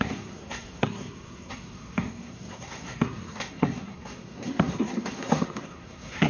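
Basketball dribbled on a concrete court: about eight bounces at uneven intervals, roughly one a second.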